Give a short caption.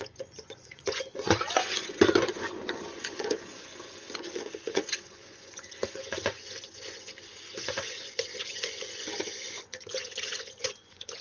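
Kitchen tap running into a bowl in a stainless steel sink while hands swish and rub leafy greens in the water, with louder splashes now and then.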